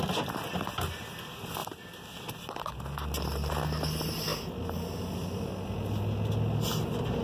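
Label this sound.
vehicle engine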